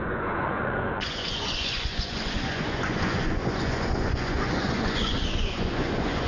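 Go-kart running on a track: a loud, steady, noisy rumble and rattle of the kart's motor, tyres and chassis.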